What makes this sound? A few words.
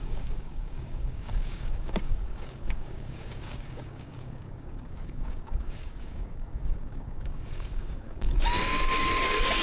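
drill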